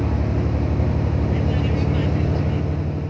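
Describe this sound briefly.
Steady low drone of a vehicle engine and road noise heard from inside a moving coach.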